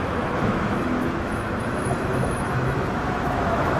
Williamsburg Bridge Bicycle Path, Brooklyn, NY, USA - Williamsburg Bridge - Traffic, Radio and Bikes
Williamsburg Bridge Bicycle Path
Sounds of transit and people crossing the bridge by bike.